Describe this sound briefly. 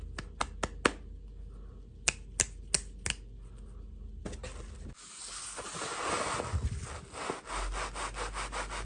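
A cardboard box handled by hands over artificial turf.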